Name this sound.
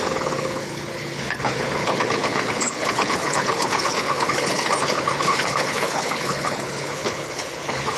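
bulldozer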